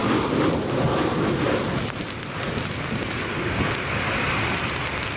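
Embraer E190 jet airliner's turbofan engines rumbling as it comes in to land, mixed with gusty storm wind buffeting the microphone.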